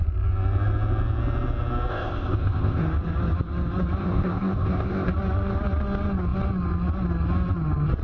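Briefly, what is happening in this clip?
Onboard sound of a TaG Senior racing kart's 125cc two-stroke engine at racing speed. Its pitch climbs as it accelerates and drops away several times as it slows for corners.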